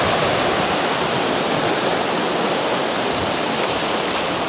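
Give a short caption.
River rapids rushing over rocks.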